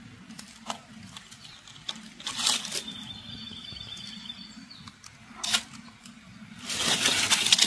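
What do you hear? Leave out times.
Dry fallen leaves and pine needles rustling and crackling as a gloved hand brushes through them, in irregular short bursts.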